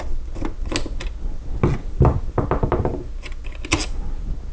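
Screwdriver and plastic CPU-cooler fan being handled: a run of small clicks, taps and knocks as the fan's screws are backed out and the fan is worked loose from its aluminium heatsink. The loudest knocks come about two seconds in and again near the end.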